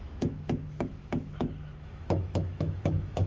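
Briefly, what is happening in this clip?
Semi-trailer dual tyres being thumped, a walk-around check that the tyres are not flat or low. About a dozen sharp knocks come in two quick runs.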